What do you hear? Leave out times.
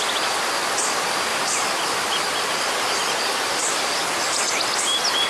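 Spring hillside ambience: insects keep up a steady high-pitched trill, while birds give many short, scattered high chirps and a few brief whistled notes over a soft breeze.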